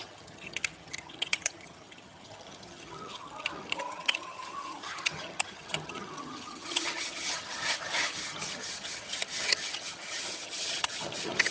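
Kittens crunching dry cat kibble: sharp crunches and clicks of the pellets, scattered at first and then coming thick and louder about six and a half seconds in.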